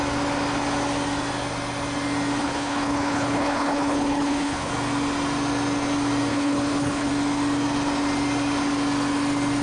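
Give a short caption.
Vacuum cleaner starting up.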